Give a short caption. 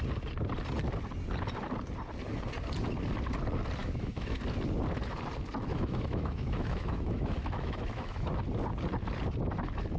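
Wind rushing over the action camera's microphone during a fast mountain-bike descent, with the tyres crunching over loose dirt and rock and the bike rattling on constant small knocks. It is loud and steady throughout.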